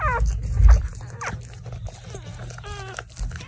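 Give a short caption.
A newborn puppy gives several short, high-pitched squeaks that rise and fall in pitch, over wet licking and rustling as the mother dog cleans it just after birth.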